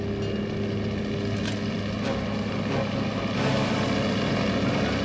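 Heavy vehicle engines running with a steady, low drone. About three and a half seconds in, it grows louder and rougher as a big truck's engine joins.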